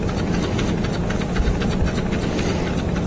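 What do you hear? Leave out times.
Mini Ringbom Stirling engine running slowly and fairly steadily at about 210 RPM, a faint light clicking and rattling from its loosely fitted, free-bouncing displacer and small flywheel.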